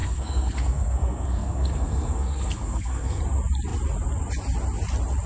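Insects chirring in a steady, high-pitched drone over a low rumble, with a few faint clicks.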